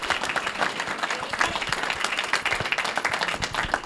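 Audience applauding: a room full of people clapping.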